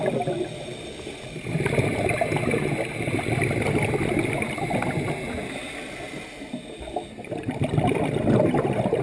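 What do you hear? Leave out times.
Scuba diver breathing through a regulator underwater.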